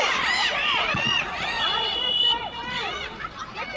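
Players' voices crying out and shouting in short sharp calls as a late tackle goes in, loudest at first and dying away. A short referee's whistle blast sounds about two seconds in, calling the foul.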